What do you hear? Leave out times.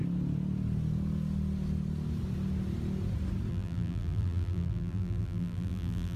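Loud, steady low rumble of street traffic and vehicle engines.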